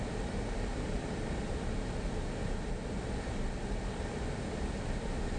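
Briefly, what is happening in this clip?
Steady low rumble of a car driving at speed, heard inside the cabin: tyre, road and engine noise.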